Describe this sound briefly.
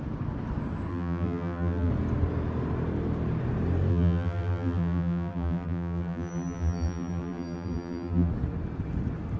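Traffic on a busy city road: cars and buses driving past.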